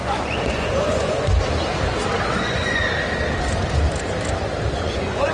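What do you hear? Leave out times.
Tournament-hall ambience: scattered shouting voices of coaches and spectators over a steady background hubbub, with a few dull thumps of grapplers' bodies on the foam mat.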